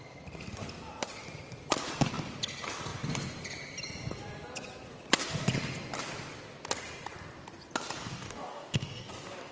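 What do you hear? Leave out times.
Badminton play.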